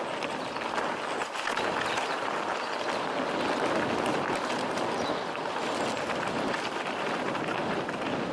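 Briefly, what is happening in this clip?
Mountain bike rolling fast down a rough trail: steady tyre-on-dirt noise with constant rattling and a few sharp knocks from the bike.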